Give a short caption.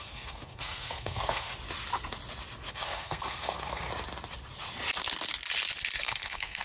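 Paper sticker sheets being shuffled and fanned out by hand: crisp paper rustling and sliding.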